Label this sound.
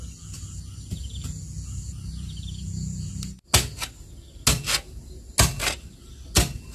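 knocks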